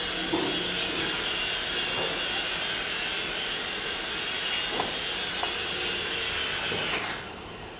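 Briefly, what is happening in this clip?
A toy radio-controlled helicopter's small electric motor and rotors whir steadily at a high pitch.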